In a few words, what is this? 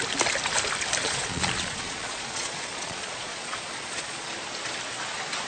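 fish splashing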